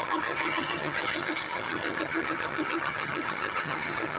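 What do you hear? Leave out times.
Wood lathe running as a hand chisel cuts and scrapes a spinning wooden spindle: a steady motor hum under a rasping cutting noise.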